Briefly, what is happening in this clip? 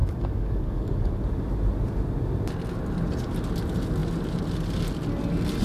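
Steady low rumble of a car running, heard from inside the cabin.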